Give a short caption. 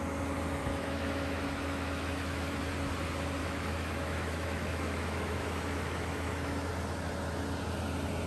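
Mack heavy-haulage prime movers' diesel engines pulling a heavily loaded multi-axle trailer slowly past: a steady deep engine drone over swelling tyre and road noise.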